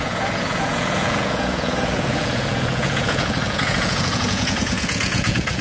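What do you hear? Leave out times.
Cars driving past on the road.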